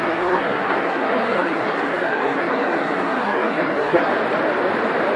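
Shallow mountain river rushing steadily over rocks and boulders: a constant, even rush of white water.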